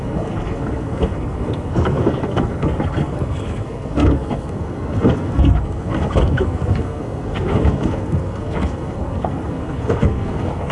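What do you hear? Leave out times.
Small waves lapping and slapping against the hull of a small moored fishing boat.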